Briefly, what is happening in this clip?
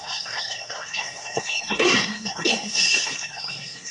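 Taro curry boiling hard in an open pan, bubbling and spitting.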